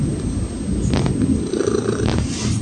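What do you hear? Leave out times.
Domestic cat purring up close.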